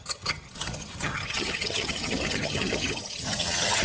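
Water from a plastic tap splashing into a plastic mug. After a few spatters it becomes a steady, louder rush about one and a half seconds in as the stream fills the mug.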